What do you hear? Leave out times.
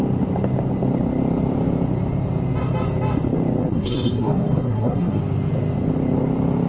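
Motorcycle engine running steadily under way, heard from the rider's own bike.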